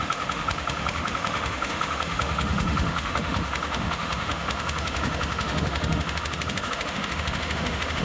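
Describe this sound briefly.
Kubota tractor's diesel engine running steadily, working a plow.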